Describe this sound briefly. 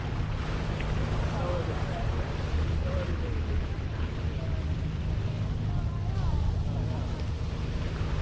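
Jet ski engine running steadily under way, with rushing water and wind buffeting the microphone.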